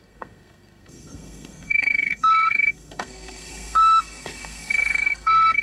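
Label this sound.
telephone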